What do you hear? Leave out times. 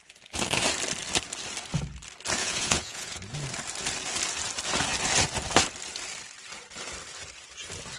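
Clear plastic packaging bag crinkling and rustling in irregular bursts as hands pull it open and slide out the fabric shooting rest bags inside.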